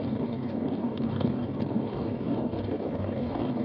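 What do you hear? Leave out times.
Steady rushing rumble of wind buffeting the microphone and tyres rolling on asphalt, heard from a camera on a moving road bike.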